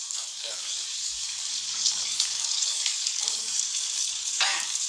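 Shrimp and meat sizzling on a hot griddle plate: a steady crackling hiss.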